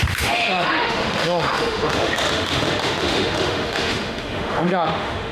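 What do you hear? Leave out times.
Fencing footwork and blade action: feet stamping and sliding on the piste with sharp clicks of blades, and short voices in between.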